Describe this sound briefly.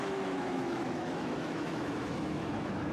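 Several race trucks' engines running on a dirt oval, a continuous loud drone whose pitch rises and falls as they come round and pass.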